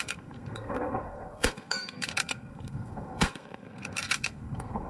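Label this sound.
rifle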